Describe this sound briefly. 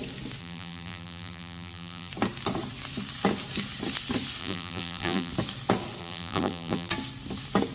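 Chopped onion, capsicum and carrot sizzling in hot oil in a kadhai while a metal slotted spatula stirs them.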